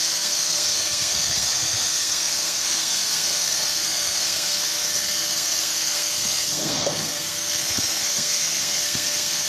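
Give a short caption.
CNC laser cutting machine cutting 3 mm stainless steel sheet: a steady hiss from the cutting head over a faint, even machine hum.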